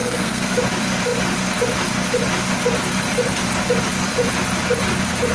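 Diamond Daska 22 HP slow-speed single-cylinder diesel engine (a Pakistani 'kala engine') running steadily, turning its heavy flywheel to drive a flour mill. It beats evenly at about two firing knocks a second over a steady low hum.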